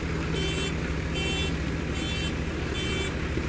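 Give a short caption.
JCB 3DX Super backhoe loader reversing under load.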